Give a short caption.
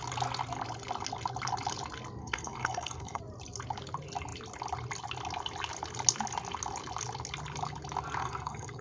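Water poured from a plastic basin through a fine mesh strainer, splashing and trickling into a tub of water.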